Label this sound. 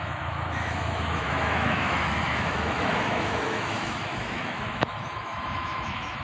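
engine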